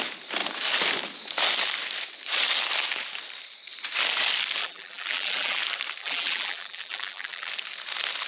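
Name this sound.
footsteps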